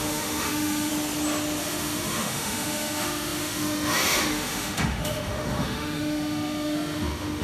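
SW BA 422 CNC horizontal machining center running with its coolant spraying, a steady mechanical hum with one steady tone. There is a brief hiss about four seconds in, a sharp click about a second later, and a knock near the end.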